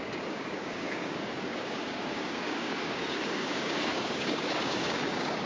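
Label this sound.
ocean surf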